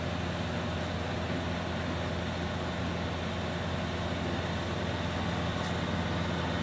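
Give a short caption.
Yanmar AW82V combine harvester's diesel engine running steadily as the tracked machine drives slowly along, a constant low drone.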